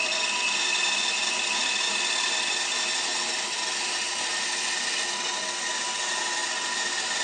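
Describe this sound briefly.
Bandsaw fitted with a 1/4-inch blade cutting a curved internal cut through a laminated block of sapele, maple and birch ply.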